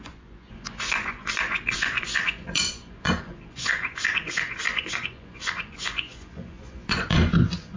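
Hand pump spray bottle squirting liquid onto the pivot joint of rusted pliers: many quick squirts, a few a second, with short pauses between runs.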